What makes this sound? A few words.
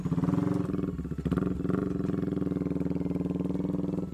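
motorcycle engine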